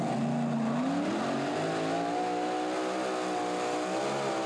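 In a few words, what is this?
tractor engine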